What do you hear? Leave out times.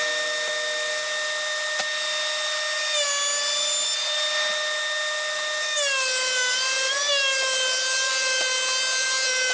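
Benchtop thickness planer running: its motor whine drops in pitch each time a mulberry board feeds through the cutterhead and rises again as the board clears, three passes in all.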